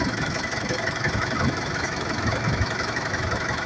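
A fishing launch's inboard engine running steadily as the boat moves, with a low knock and a constant hiss over it.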